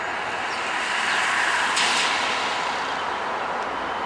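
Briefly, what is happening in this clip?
Distant Irish Rail 201 class diesel locomotive (EMD JT42HCW) approaching with a freight train, heard as a steady noise that swells slightly.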